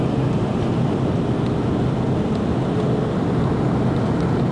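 Steady cabin noise inside an Airbus A330-223 on final approach: the drone of its Pratt & Whitney PW4000 turbofans mixed with airflow over the lowered flaps, heard through the cabin wall and heaviest in the low range.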